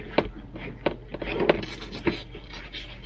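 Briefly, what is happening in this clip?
A plastic wire nut being twisted by hand onto a bundle of stranded wire ends: an irregular run of small scratchy clicks and scrapes.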